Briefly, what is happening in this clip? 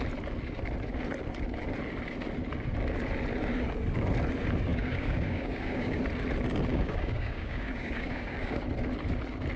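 Mountain bike riding over a dirt singletrack: a steady rush of tyres rolling on the trail, mixed with wind buffeting the microphone.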